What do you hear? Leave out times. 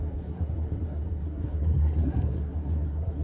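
Inside a moving car's cabin: a steady low rumble of road and engine noise.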